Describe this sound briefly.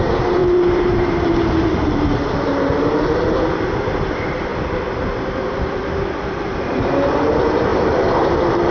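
Electric go-kart running at speed: a motor whine that rises and falls in pitch as it speeds up and slows for corners, over a steady rumble of tyres and wind.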